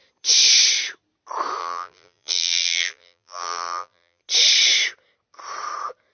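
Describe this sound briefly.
A person snoring in a slow, even rhythm, about six breaths.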